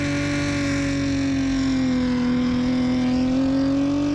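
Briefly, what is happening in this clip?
Car engine held at high revs through a burnout, heard from inside the cabin. The pitch stays nearly level, with several brief dips as the throttle is eased and picked up again, over the hiss of spinning tyres.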